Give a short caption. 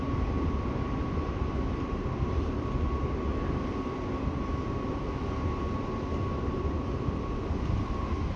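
Seibu 6000 series electric train with Hitachi GTO-VVVF traction equipment running, heard from inside the car: a steady rumble of wheels and running gear with a steady high whine over it.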